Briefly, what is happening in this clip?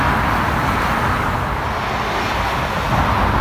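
Outdoor background noise: a steady hum of road traffic, with wind buffeting the microphone in low rumbles now and then.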